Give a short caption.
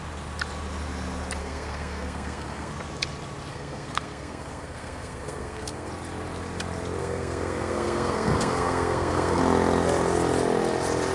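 Tableware at a hot-pot meal.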